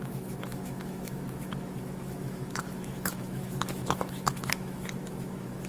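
Persian cat licking ice cream off a plastic spoon: small, irregular wet tongue clicks and smacks, bunched together about two and a half to four and a half seconds in, over a steady low hum.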